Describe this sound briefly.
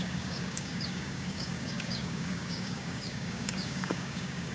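Outdoor ambience in an open grassy field: a steady low hum with many faint chirps and calls of birds and insects, and a light click now and then.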